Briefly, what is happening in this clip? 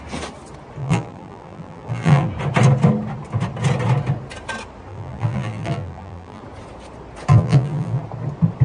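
Small sheet-metal wood stove being assembled by hand: irregular metal clanks, clicks and knocks as its legs and chimney pipe are fitted, with clusters of dull thumps.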